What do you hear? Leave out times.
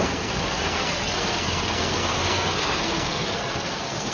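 Steady outdoor background noise of wind on the microphone and distant traffic.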